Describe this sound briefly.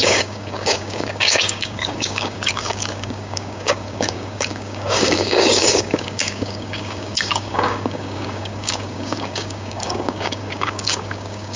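Close-miked eating of braised duck head.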